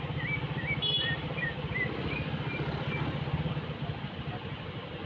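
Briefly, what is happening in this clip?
Motorcycle engine running while riding slowly in traffic.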